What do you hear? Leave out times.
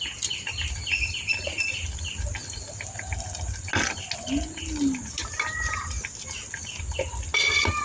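A metal spoon clicks and scrapes against a clay pot as fish pieces are turned in boiling water.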